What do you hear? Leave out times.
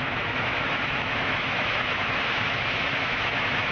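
Small waterfall plunging into a rocky pool: a steady, loud rush of churning water.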